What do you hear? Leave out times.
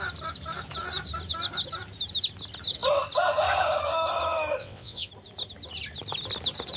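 Many baby chicks peeping in a continuous chorus of quick, high, falling peeps, with some lower, rapid calls mixed in now and then.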